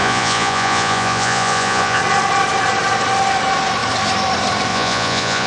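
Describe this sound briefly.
Freight train of double-stacked intermodal container cars rolling past: a steady, loud noise of wheels and cars on the rails.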